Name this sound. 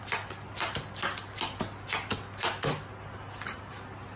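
playing cards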